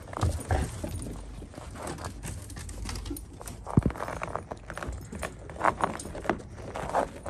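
Footsteps crunching down snow-covered concrete steps, an irregular series of soft steps.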